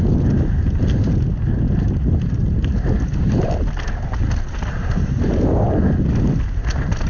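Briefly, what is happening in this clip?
Wind buffeting the microphone of a camera on a mountain biker's helmet during a fast downhill run, over the rumble of tyres on the trail. The bike rattles and clacks in scattered sharp clicks.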